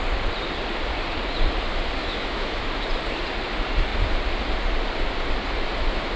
土板產業道路, Tuban, Daren Township - Standing on the cliff
Early morning mountain, Standing on the cliff, Bird cry, Stream sound